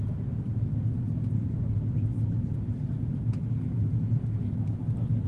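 Steady low drone of a jet airliner's engines and rushing air, heard from inside the passenger cabin during descent.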